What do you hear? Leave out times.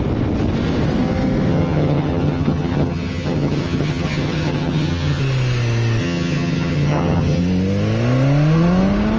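BMW S1000-series motorcycle's inline-four engine pulling through the gears, its pitch rising and dropping again and again, under heavy wind rush on a helmet-mounted microphone.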